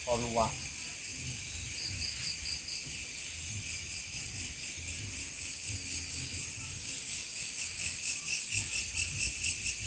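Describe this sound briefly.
Night insects, likely crickets, chirping in a faint, steady, high-pitched chorus of rapid even pulses.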